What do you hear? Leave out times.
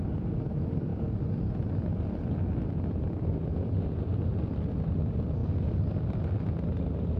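Falcon 9 first stage's nine Merlin engines burning during ascent: a loud, steady rumbling rush of noise.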